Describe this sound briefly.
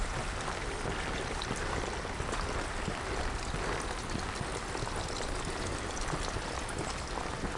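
Rain falling with water running: a steady rushing hiss dotted with small scattered drips and taps.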